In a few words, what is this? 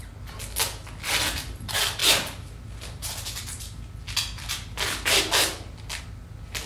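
puppet strings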